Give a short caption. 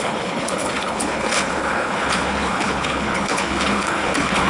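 Light scattered clicks and ticks of a small dog moving on stone paving, with its collar tag jingling.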